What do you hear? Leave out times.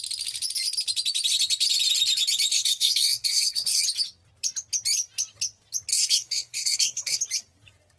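Lovebird chattering in a rapid, high-pitched stream of squeaky twitters.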